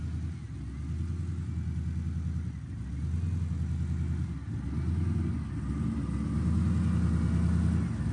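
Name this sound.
car engine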